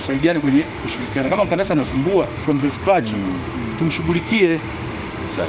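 Speech: a man talking over a steady low background rumble.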